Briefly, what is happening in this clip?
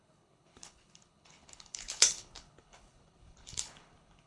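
Plastic packaging crinkling and rustling as it is handled and unwrapped, with a few sharp clicks.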